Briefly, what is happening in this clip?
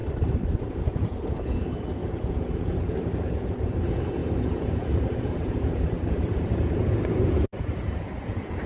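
Diesel bus engines running with a steady low rumble.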